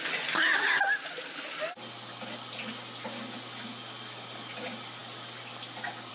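Tap water running in a bathroom, a steady rush with a short loud burst about half a second in; the sound changes abruptly about two seconds in and the even rush of water carries on.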